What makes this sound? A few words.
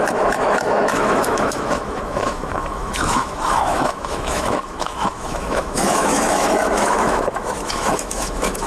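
frost scraping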